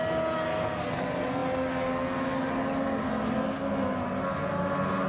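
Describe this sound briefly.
Outboard engines of 850cc-class race boats running at high revs. Several engine notes overlap and their pitch drifts up and down as the boats run the course.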